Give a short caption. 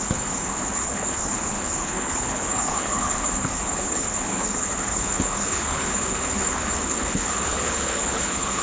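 Insects, crickets or cicadas, chirring in a steady high-pitched drone with a slight even pulse, faint and unbroken, with no train passing.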